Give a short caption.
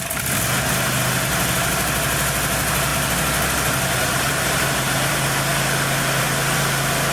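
Kohler SV710 Courage 20 hp V-twin on a riding mower, cold-started on the key with the choke fully engaged.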